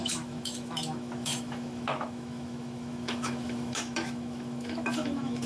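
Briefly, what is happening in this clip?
Metal spoon clinking and scraping against a metal cooking pot while stirring, with many scattered sharp clinks. A steady low hum runs underneath.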